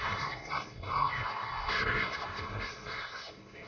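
Children's voices: several kids shouting and calling out over one another in high-pitched voices.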